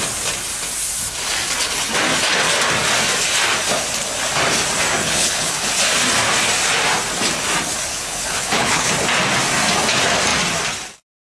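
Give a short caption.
Fire hose spraying water into a burning outbuilding: a loud, steady hiss of spray that swells and eases.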